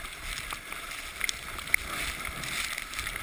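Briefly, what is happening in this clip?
Merikan missile sled hissing and scraping over packed snow as it slides at speed, with wind rumbling on the microphone.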